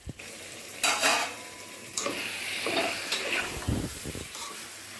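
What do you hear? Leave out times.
Metal ladle stirring vegetable masala in an aluminium pot on a gas stove.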